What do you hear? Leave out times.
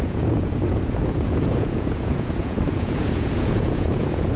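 Wind buffeting the microphone with a steady low rumble, over the hiss of small waves washing up over the sand at the shoreline.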